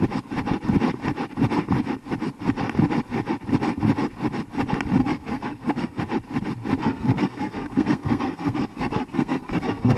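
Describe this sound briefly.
Handling noise from a handheld action camera carried at a run: a continuous rough rumble of the hand rubbing and jolting the camera body, with dense, irregular knocks from the footfalls.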